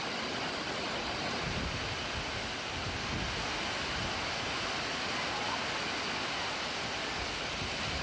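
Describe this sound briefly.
Heavy rain pouring down in a strong windstorm, a steady dense rush of water and wind.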